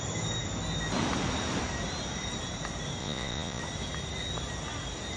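Night insect chorus: a steady, high-pitched trilling from crickets at several pitches at once, over a low rumble on the microphone. It cuts off suddenly near the end.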